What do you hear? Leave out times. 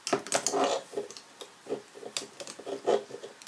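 Scattered light clicks and taps of a metal-tipped loom hook and rubber bands against the clear plastic pegs of a rubber-band loom, as bands are hooked up and over, row by row.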